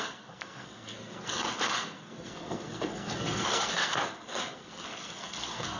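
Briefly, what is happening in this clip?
Clear plastic wrapping on a cardboard refrigerator carton crinkling and rustling in irregular bursts as it is pulled and torn off.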